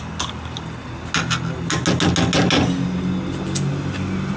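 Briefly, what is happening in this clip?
Kitchen utensils knocking and clinking against a steel wok and a jar as curry paste is spooned in and the sauce is stirred with a wooden spoon.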